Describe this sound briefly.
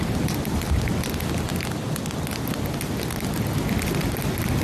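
Campfire crackling steadily with many sharp pops.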